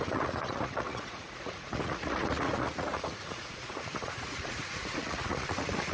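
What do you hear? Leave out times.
Wind buffeting the microphone and road noise from a moving vehicle driving along a flooded road, with the rush of water under the tyres, swelling and easing unevenly.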